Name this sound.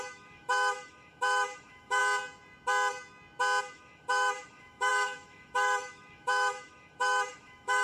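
car alarm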